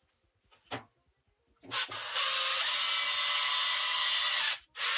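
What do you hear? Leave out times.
Cordless drill with a step drill bit boring into a black plastic part.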